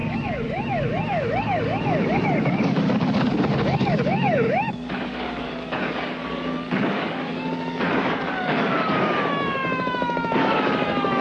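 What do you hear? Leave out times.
Police car sirens over the steady running of car engines: a slow wail.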